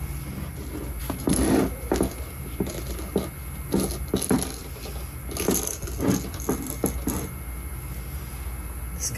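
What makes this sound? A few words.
airbrush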